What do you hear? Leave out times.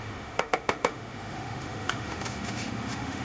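Small handling noises of kitchen ingredients.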